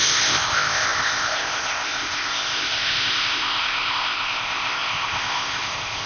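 Taal malpua batter deep-frying in hot oil in a kadai: a steady sizzling hiss that slowly eases.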